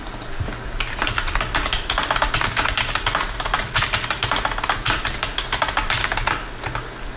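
Typing on a computer keyboard: a quick run of keystrokes that starts about a second in and stops near the end.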